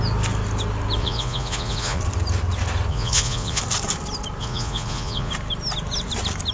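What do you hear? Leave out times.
Baby chicks peeping in runs of short, high chirps, with scattered sharp clicks and rustles of dry leaves as they peck and scratch. A steady low hum lies underneath.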